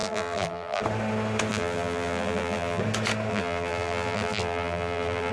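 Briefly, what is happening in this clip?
Fax machine running: a steady mechanical whir with repeated sharp clicks.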